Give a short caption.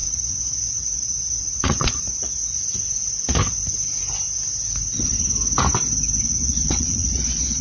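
Insects shrilling in one steady high-pitched drone, with scattered sharp clicks and knocks from handling or footsteps.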